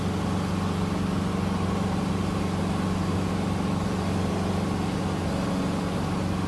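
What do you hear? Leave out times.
Cessna 150's four-cylinder Continental O-200 engine and propeller droning steadily in cruise, heard from inside the cockpit.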